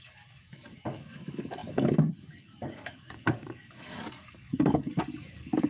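Irregular knocks and thuds of taro corms being handled and set down one at a time on a plastic tray and wooden table, the loudest knock about one and a half seconds in.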